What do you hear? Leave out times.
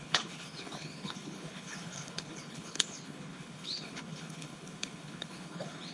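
Campfire of split firewood burning, giving off a handful of sharp crackles and pops.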